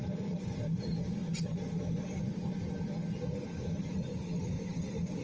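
Steady low rumble of a running motor or engine, with a faint click about one and a half seconds in.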